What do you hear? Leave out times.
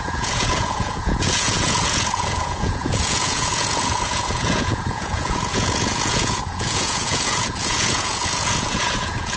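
Wood lathe running with a steady whine, irregular rattling and scraping over it from a tool cutting the spinning wood.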